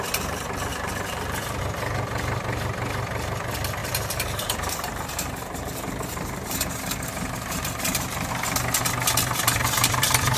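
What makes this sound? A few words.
tractor engine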